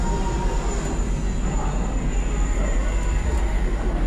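Cotton candy vending machine running: a steady mechanical whir over a low rumble, with a thin high whine that stops near the end.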